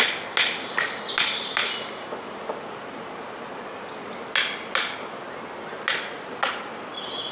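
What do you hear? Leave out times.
Sharp wooden knocks of a baton striking a blade driven into a linden wood billet on a chopping block, splitting the spoon blank.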